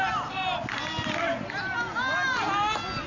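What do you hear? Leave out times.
Several voices shouting and calling out over one another, high-pitched and not clearly worded, with the hubbub of a small outdoor crowd.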